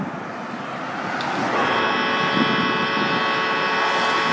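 A vehicle horn sounds about two seconds in, one steady held blast of several tones lasting about three and a half seconds, over a constant background of engine and traffic noise.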